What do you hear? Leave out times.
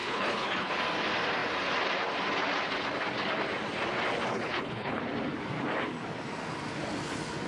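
Two JAS-39 Gripen fighter jets flying overhead.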